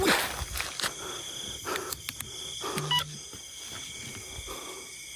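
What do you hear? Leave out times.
Night insects keep up a steady high-pitched chorus.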